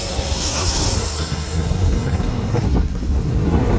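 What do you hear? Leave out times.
Wind buffeting the microphone over road traffic.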